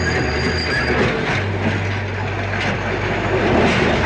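Electric streetcar running along its rails: a steady rattling clatter of wheels and running gear over a low motor hum.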